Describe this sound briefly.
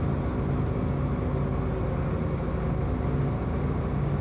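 Mercedes-Benz Tourismo coach on the move, heard from inside the cabin.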